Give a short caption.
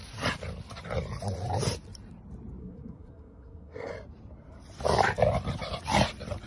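American Bully dogs play-fighting, growling in bursts.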